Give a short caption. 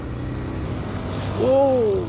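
TVS Raider 125's single-cylinder engine running steadily as the motorcycle rides, with a low rumble of engine, wind and road noise on the helmet-mounted mic.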